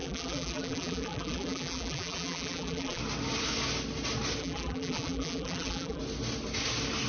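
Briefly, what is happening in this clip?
Aluminium foil being pulled from its box and crinkled by hand.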